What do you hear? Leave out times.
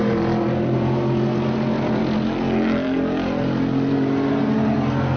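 Several hobby-class pickup race trucks' engines running hard around a short oval, their pitch rising and falling as they accelerate out of the turns and back off into them.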